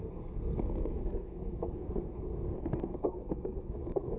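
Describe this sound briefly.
Cyclocross bike ridden hard over bumpy grass: a steady rumble of tyres and rushing air, with many small rattling clicks from the bike.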